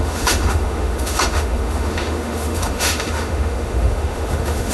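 A screwdriver being worked into a styrofoam ball to widen a hole: a few short, scratchy crunches of the foam spaced out over a few seconds, with a low steady hum underneath.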